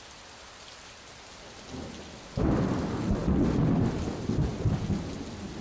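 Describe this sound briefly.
A thunderstorm: steady rain fades in.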